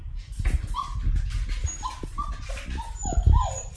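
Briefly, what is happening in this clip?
Siberian husky puppy whimpering in a run of short, falling whines, mixed with clicks and knocks from the cage.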